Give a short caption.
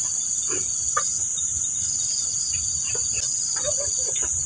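Night insect chorus: a steady, high-pitched pulsing trill, with a few soft clicks and rustles of handling.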